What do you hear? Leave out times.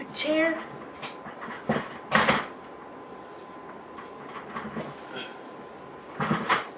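Someone rummaging through makeup brushes and containers: irregular clicks, clatters and rustles of small objects being picked up, shifted and set down, over a faint steady high whine.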